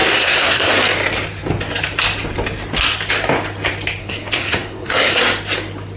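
Crinkling and rustling of packaging, then a few sharp clicks and knocks, as a battery is swapped in kitchen scales.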